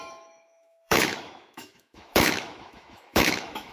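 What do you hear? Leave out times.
Tisas 1911A1 Service .45 ACP pistol firing at steel plate targets.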